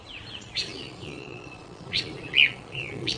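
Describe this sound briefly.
Songbird singing: a busy run of sharp chirps, quick sweeping notes and fast trills.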